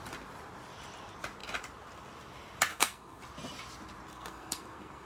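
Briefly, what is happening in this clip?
Plastic clicks and clacks of a brick-built LEGO toy gun being handled and worked by hand.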